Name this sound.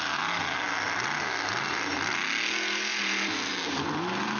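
truck engine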